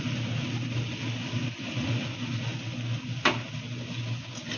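Soya chunks, onion, capsicum and green chillies sizzling in hot oil in a metal kadhai while a steel spatula stirs them. A steady hiss runs throughout, with one sharp metal clink of the spatula on the pan about three seconds in and a couple of lighter scrapes near the end.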